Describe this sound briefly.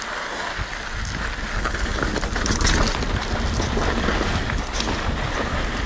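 Mountain bike riding a downhill dirt trail: wind buffeting the microphone over the rolling noise of the tyres.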